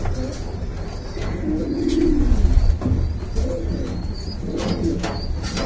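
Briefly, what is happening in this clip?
Pigeons cooing in several low hummed notes, with a few short wing flutters and scuffles from a squab being fed by its parent.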